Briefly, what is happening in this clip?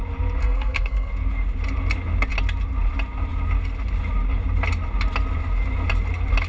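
Rally car's engine heard from inside the stripped, roll-caged cabin, running hard with heavy low rumble and revs rising and falling through the gears, with many sharp clicks and knocks from the road and bodyshell.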